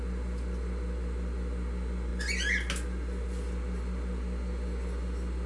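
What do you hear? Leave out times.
Steady hum of an industrial sewing machine's motor.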